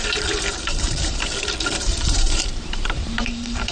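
Fenugreek seeds sprinkled into hot oil in an aluminium pot, the oil sizzling with scattered sharp crackles as the seeds fry.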